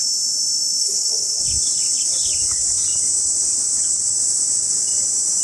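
Steady high-pitched shrill of an insect chorus, growing a little louder about one and a half seconds in, with a few faint short chirps.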